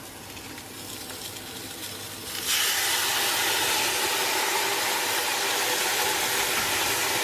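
Crab pieces frying in a hot steel stockpot with chili, garlic and ginger, the sizzle slowly growing; about two seconds in, sauce poured onto the hot crabs sets off a sudden loud, steady hissing sizzle with steam.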